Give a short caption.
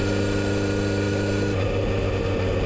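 Kawasaki Z900RS's 948 cc inline-four on its stock exhaust, heard from on the bike at expressway speed over steady wind rush.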